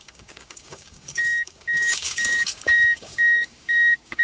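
Light jangle and clicks of a key ring at the ignition, then a Ford warning chime beeping steadily, about two beeps a second, with the key in the ignition. Near the end the car's radio comes on loudly under the chime as the key is turned.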